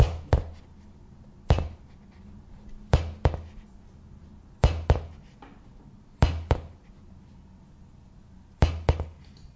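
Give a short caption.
Soccer ball bouncing on a hard surface.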